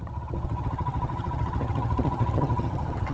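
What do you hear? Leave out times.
Royal Enfield Himalayan's single-cylinder engine running steadily at low speed as the motorcycle rolls slowly onto a wooden bridge, a dense even thumping.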